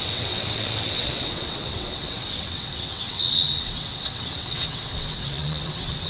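Insects droning steadily at one high pitch, with a faint low hum underneath; the drone swells briefly a little under three and a half seconds in.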